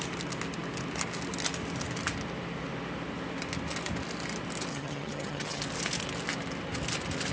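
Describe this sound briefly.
Craft supplies being handled and put away on a tabletop: scattered light clicks and the crinkle of plastic sequin packets, over a steady low hum.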